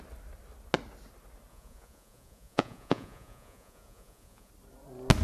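An 8-go (about 24 cm) warimono firework shell: a few sharp cracks while it climbs, then, about five seconds in, the loud boom of its burst, rumbling and echoing on.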